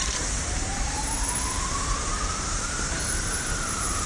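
A faint siren wailing, its single pitch sliding slowly up and down over several seconds, above steady background noise.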